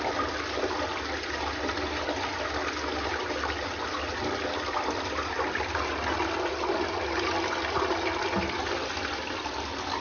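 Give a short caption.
Water running across a wet tiled floor and pouring steadily down into a square floor drain, a continuous gurgling rush.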